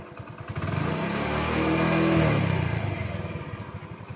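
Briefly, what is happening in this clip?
Honda Pridor's 100cc single-cylinder four-stroke engine idling with a steady, rapid putter.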